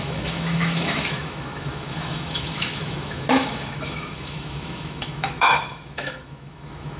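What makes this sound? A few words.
dishes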